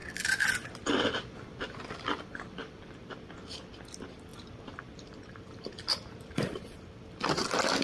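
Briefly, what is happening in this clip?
A person biting and chewing crunchy spicy prawn crackers.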